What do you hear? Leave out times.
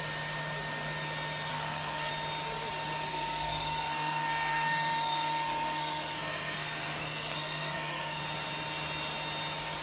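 Ribbon blender on a test run: its three-phase induction motor and gear reducer turn the mixing ribbons with a steady hum and whine.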